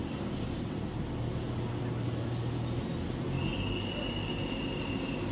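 Heavy construction machinery engine running steadily, with a low hum. About three seconds in, a steady high-pitched tone sounds for about two seconds.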